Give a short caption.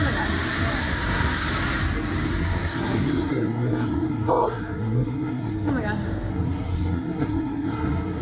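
Steady low mechanical hum of amusement-ride machinery.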